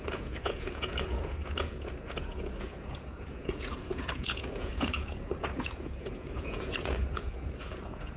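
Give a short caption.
Close-miked chewing of a mouthful of rice with crisp fried bitter gourd (karela bhaji).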